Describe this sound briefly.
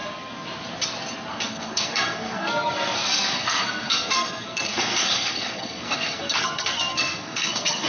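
Metal teppanyaki spatulas clinking, tapping and scraping on a steel griddle as eggs are chopped and scrambled, with irregular sharp clinks throughout.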